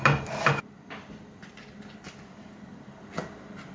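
A slotted spatula knocking and scraping against a nonstick frying pan as a cooked pancake is lifted out: two sharp knocks close together in the first second, then a few lighter taps.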